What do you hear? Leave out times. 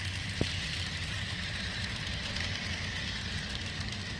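HO-scale model train running past on the track: a steady motor hum and wheel rumble with a higher whirr, and a couple of faint clicks.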